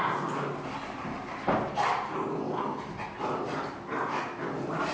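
Dogs barking repeatedly at play, a run of separate barks about a second apart.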